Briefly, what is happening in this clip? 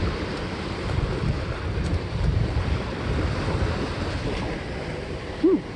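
Small bay waves lapping and washing up the sand at the water's edge, a steady rushing noise with wind on the microphone.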